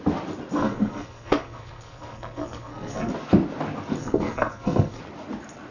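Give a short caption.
A dog playing and mouthing at a person, making short irregular sounds and clicks.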